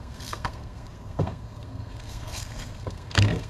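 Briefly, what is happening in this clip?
Honey bees buzzing steadily around an opened hive. A few sharp knocks and clatters from handling the hive and smoker break in.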